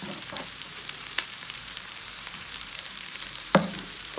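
Rice with mixed vegetables and shrimp sizzling in a nonstick frying pan as a wooden spatula stirs it. A few sharp knocks of the spatula against the pan cut through the sizzle, the loudest a little under three and a half seconds in.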